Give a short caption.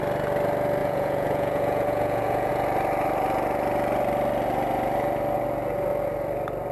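An engine running steadily.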